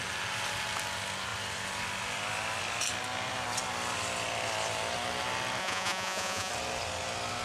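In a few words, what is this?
motor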